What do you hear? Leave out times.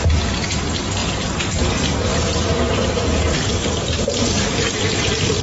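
Kitchen tap running into a stainless steel sink, the water splashing over a plant pot being rinsed under it.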